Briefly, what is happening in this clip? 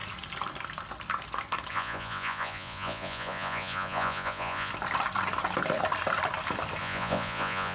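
Fish frying in hot oil in a wok.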